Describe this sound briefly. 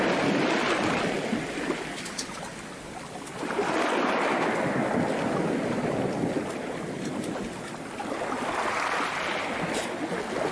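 Recorded ocean waves rolling in and washing back.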